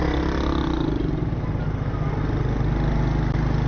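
Motor vehicle engine sounds on a street: a steady low engine hum throughout, with an engine passing close by whose pitch falls over the first second and a half.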